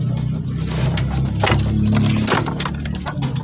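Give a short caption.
Animal sounds.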